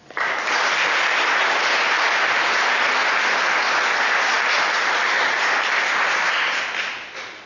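Audience applauding, starting suddenly about half a second in, holding steady and dying away near the end.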